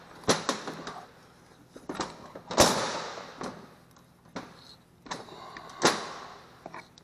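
Irregular sharp knocks and clunks, about nine of them with the loudest about three seconds in, as the aluminium oil pan (crankcase cover) of a Honda GXV160 engine is worked loose by hand after its bolts are out, the engine shifting on the bench.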